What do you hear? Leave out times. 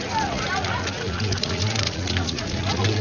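Large bonfire of piled branches crackling, with many sharp pops.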